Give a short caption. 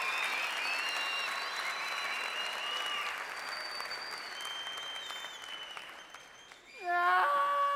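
A man wailing in long, drawn-out sobs.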